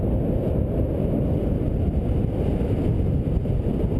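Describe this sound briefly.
Steady low rumble of wind buffeting the camera's microphone, from the airflow of a paraglider in flight.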